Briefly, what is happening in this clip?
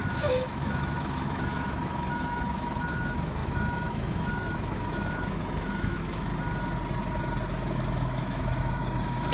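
Fire engine idling.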